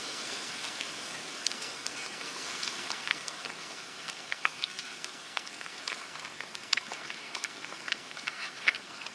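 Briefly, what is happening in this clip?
Several puppies lapping and eating from a shallow trough.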